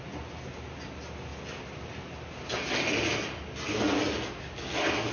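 Rusted sheet metal from a steam locomotive's ash pan scraping across the shop floor in three rough drags, about a second apart, in the second half.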